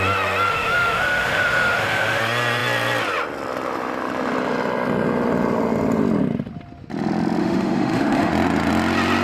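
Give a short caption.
Small two-stroke engine of a two-man petrol earth auger running under load as it bores a fence-post hole, its speed rising and falling as the bit bites into the soil.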